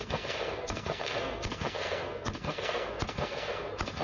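Gunfire: a steady string of six sharp shots, about one every 0.8 seconds, with fainter shots from other shooters between them.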